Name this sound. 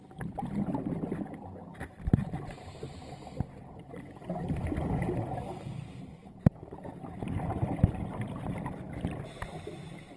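scuba bubbles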